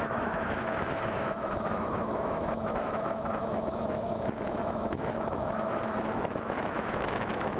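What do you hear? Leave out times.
Quadcopter's electric motors and propellers running in flight, heard through the onboard camera's microphone as a steady rush of wind and prop noise with a faint hum that comes and goes.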